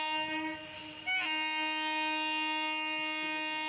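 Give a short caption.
Indian Railways electric locomotive's horn blowing two blasts.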